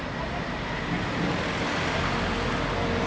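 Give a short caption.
City street traffic.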